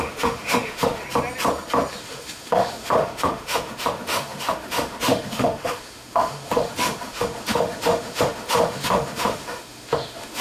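Knife chopping lettuce on a wooden cutting board: quick, even strokes about three or four a second, with brief pauses about two and six seconds in.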